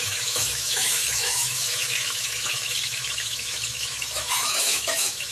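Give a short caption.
Cashews, raisins and carrot pieces deep-frying in hot oil in a steel pot, sizzling steadily.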